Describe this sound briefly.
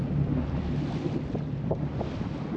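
Wind buffeting the microphone and choppy lake water splashing against the hull of a small motorboat, with a steady low hum underneath.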